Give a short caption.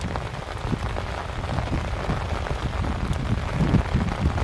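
Steady rain falling, an even patter.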